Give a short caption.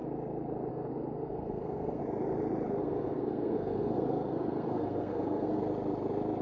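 Briggs & Stratton single-cylinder engine of a petrol push mower running steadily while cutting grass, with a few sharp ticks along the way.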